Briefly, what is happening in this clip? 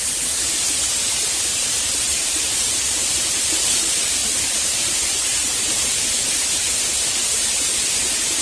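Steady, even hiss of running stream water.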